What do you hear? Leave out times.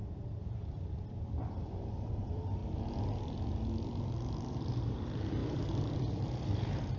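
A passing vehicle.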